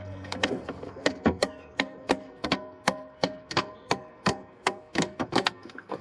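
Nylon-faced hammer striking the old water pump on a BMW N47 diesel engine: a rapid run of blows, about three a second with a faint ring between them, stopping shortly before the end. The blows are meant to shock loose a pump that is stuck fast on the cylinder head, and it does not come free.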